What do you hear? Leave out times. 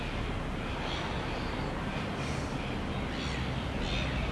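Birds calling.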